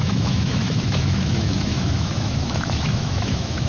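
Hot tub jets running: steady churning, bubbling water with a low rumble.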